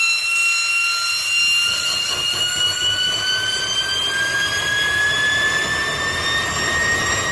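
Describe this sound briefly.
Jet turbine engine on a jet-powered fire truck starting up.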